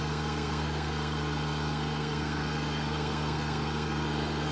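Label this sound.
tractor engine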